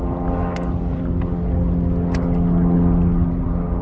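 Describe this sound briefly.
A boat motor running steadily, a low rumble with a few steady humming tones, with several short sharp clicks over it.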